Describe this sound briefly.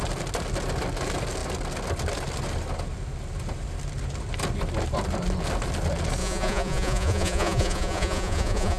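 Heavy rain falling on a moving sedan, with a steady low rumble from the car and its tyres on the wet road.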